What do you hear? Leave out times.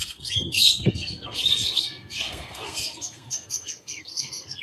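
Young francolins fluttering and scurrying as they are chased, with scattered short wing flaps, faint chirps and footsteps scuffing on concrete.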